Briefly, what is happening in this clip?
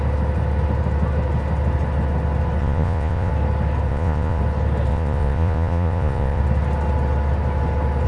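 Cabin of a 1992 Stewart & Stevenson Apollo T-40 transit bus cruising at freeway speed: the steady, deep drone of its Detroit Diesel Series 50 engine with road noise and a few held whining tones.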